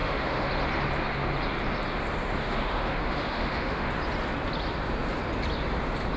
Munich International Airport, Germany - In the Square
In the Square, Birdsong